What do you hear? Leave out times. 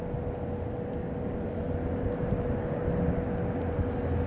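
Four-engine turboprop MC-130 at full power during a touch-and-go, rolling and climbing away.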